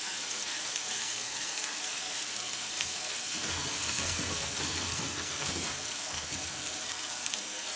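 Food sizzling in a hot frying pan on a gas stove, a steady hiss, while it is stirred.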